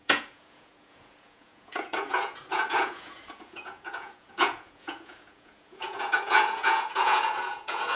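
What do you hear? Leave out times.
Metal parts of a thermomechanical generator's top assembly clinking and scraping as they are worked loose by hand and lifted off.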